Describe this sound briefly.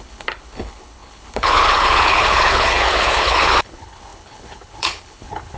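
Mini lathe's small electric motor running while a hand-held graver cuts brass stock, heard in several short takes with brief silences between them.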